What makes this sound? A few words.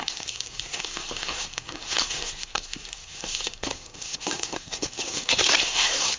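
shrink wrap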